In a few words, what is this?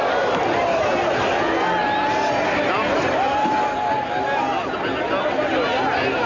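crowd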